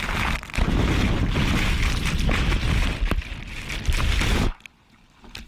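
Loud rushing of breaking surf and churning whitewater washing over an action camera, with a few sharp knocks from water hitting it. The rushing drops away suddenly about five seconds in.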